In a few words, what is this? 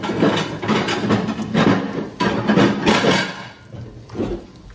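dishes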